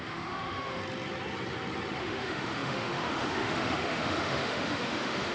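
Inflatable tubes sliding down a rainbow slide's ridged plastic matting: a steady rushing rumble that grows louder over the first few seconds as the riders come closer.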